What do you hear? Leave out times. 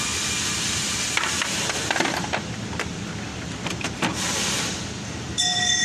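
Steady workshop hum.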